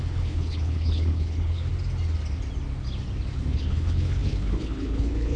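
Small birds chirping outdoors, short high chirps repeating irregularly about twice a second, over a steady low rumble.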